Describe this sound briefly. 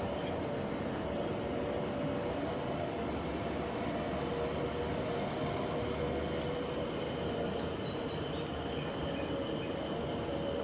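Locomotive wheels squealing on the rails as steam locomotive C58 239 and an orange diesel shunter roll slowly through the depot tracks.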